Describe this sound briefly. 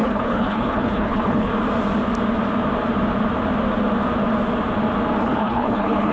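Sapporo subway Tozai Line rubber-tyred train running at speed through the tunnel, heard from inside the car: a steady loud running noise with a low hum and several steady tones.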